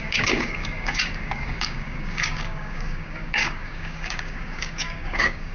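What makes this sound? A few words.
spoon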